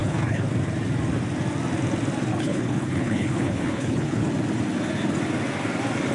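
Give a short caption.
Engines of a line of ATVs (four-wheelers) running as they roll slowly past in procession, a steady low hum, with people's voices mixed in.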